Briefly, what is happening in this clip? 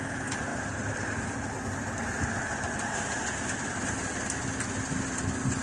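Heavy diesel engine idling steadily with a constant hum, with a few light knocks.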